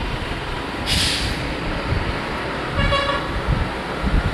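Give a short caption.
Motorcycle riding in city traffic.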